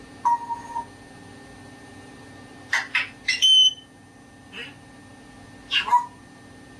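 African grey parrot giving a few short, separate vocal sounds with pauses between them: a brief whistled note about half a second in, a couple of sharp clicks and then a high whistle a little before the middle, and another short call later on.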